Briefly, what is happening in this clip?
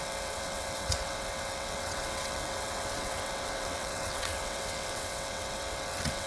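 Steady electrical hum and buzz from the powered-up bench setup.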